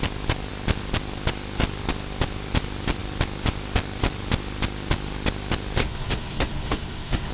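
Sewer inspection camera system's recording: a steady electrical hum and hiss with an even ticking about three and a half times a second.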